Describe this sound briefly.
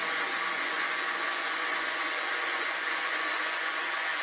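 Knocks and clicks as a personal blender cup is capped and set on its motor base.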